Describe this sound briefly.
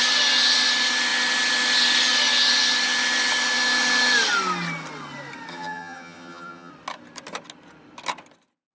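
SawStop table saw running at full speed through a cut in a blue plastic sheet, a steady high whine over a hiss.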